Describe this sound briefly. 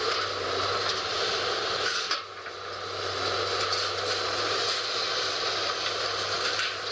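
Hydraulic demolition excavator running, with metal and debris scraping and clattering as its grapple works the wreckage.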